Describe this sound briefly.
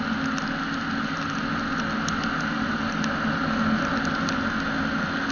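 Jawa motorcycle riding at road speed: steady engine and road noise mixed with wind rush on the microphone.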